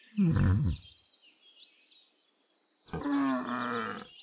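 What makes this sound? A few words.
calf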